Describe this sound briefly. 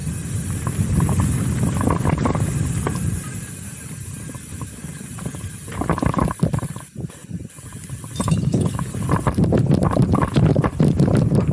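Steel hardtail mountain bike rolling fast down a dirt singletrack: steady tyre rumble and wind hiss.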